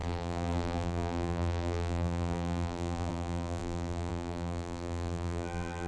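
Demolition excavator's diesel engine running with a steady low drone under a constant wash of machine noise as its hydraulic shear works on the wrecked car body. Near the end a brief high tone sounds for about half a second.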